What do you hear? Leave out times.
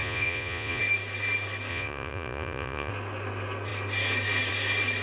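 A few light clicks and taps.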